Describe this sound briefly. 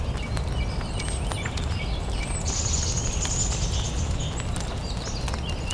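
Birds calling.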